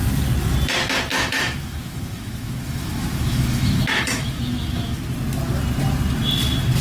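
A steel spatula clinking against a steel cooking pan: four quick taps about a second in, then one more clank about four seconds in, over a steady low hum.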